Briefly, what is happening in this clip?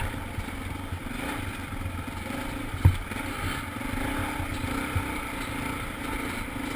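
Dirt bike engine running steadily at low revs while riding over slickrock.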